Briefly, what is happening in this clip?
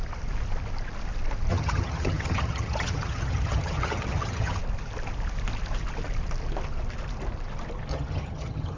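Small waves lapping and splashing at the edge of a sandy beach, with a steady low rumble of wind on the microphone.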